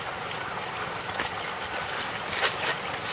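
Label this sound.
grass rustling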